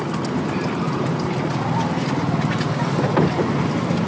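Street-stall background: a steady low rumble with scattered light clicks, and one sharp knock about three and a half seconds in.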